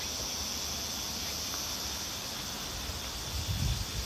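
A steady, even high drone of insects chirring in the surrounding grass, with a few low thumps of footsteps near the end.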